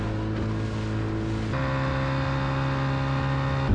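Aluminium boat's outboard motor running at speed: a steady drone over water rushing along the hull. About halfway through, the drone steps up to a higher pitch. Near the end it gives way to a rougher rumble.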